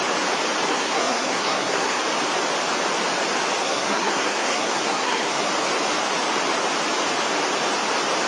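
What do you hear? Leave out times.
Mountain creek rushing steadily over rocks and small cascades.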